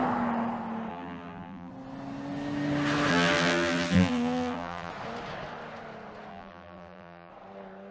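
Jaguar F-Type coupé engine at speed as the car passes close by with a rush of tyre and wind noise. The engine note climbs, drops sharply at a gear change about four seconds in, then settles to a steady drone that fades as the car draws away.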